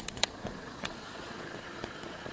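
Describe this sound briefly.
Camera handling noise.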